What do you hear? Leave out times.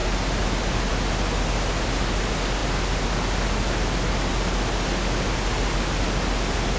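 Room tone: a steady, even hiss with a low hum underneath and no distinct sounds.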